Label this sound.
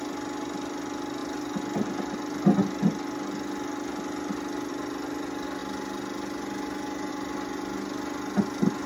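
film projector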